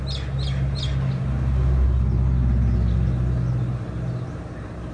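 A vehicle drives past, its low rumble swelling to a peak about halfway through and fading by about four seconds in. A bird chirps several times in quick succession at the start.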